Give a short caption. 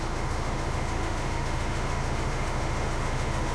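VW Amarok's diesel engine idling steadily, heard from underneath the truck.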